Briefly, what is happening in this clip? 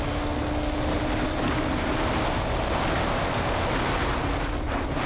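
A vehicle on the move.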